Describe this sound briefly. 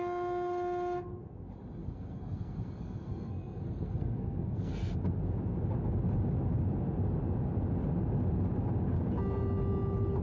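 Cab of a 060-EA electric locomotive under way: a steady rumble of wheels and running gear.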